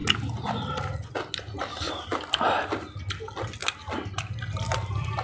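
Close-up chewing and mouth smacking while eating, with irregular sharp clicks and small crunches.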